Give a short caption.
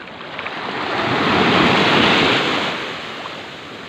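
Small sea waves washing in at the shoreline.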